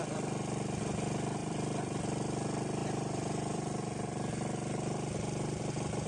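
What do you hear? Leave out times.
Small engine running steadily close by, a rapid, even chugging that holds at one speed throughout.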